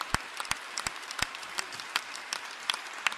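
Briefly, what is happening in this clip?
A large arena audience applauding.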